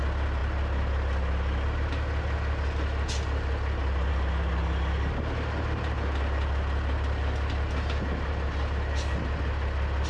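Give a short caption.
Caterpillar C15 diesel engine of a 2006 Peterbilt 379 semi running steadily at low revs, a deep, even drone.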